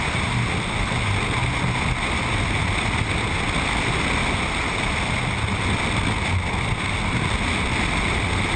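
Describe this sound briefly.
Steady wind rushing over a side-mounted action camera's microphone on a moving vehicle, mixed with tyre and road noise at cruising speed.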